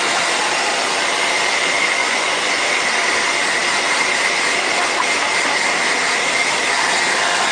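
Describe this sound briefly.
Handheld hair dryer blowing steadily with a high whine, drying a white base coat of paint on a wooden door hanger.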